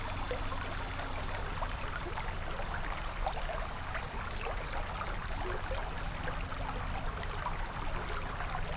Big Creek, Indian Camp Creek Park, Moscow Mills, Missouri, USA - Big Creek September
Big Creek in September